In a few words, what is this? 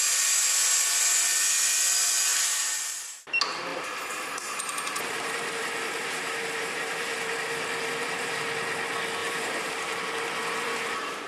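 metalworking tools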